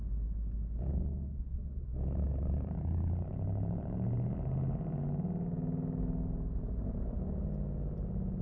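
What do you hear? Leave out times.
Ford Mustang GT's 5.0-litre V8 exhaust running as the car is driven, its note climbing as it accelerates and falling back as it eases off.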